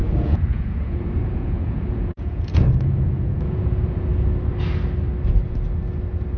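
Steady low outdoor rumble, with a sharp knock about two and a half seconds in and a louder knock near the end as things are set down on and picked up from a metal mesh patio table.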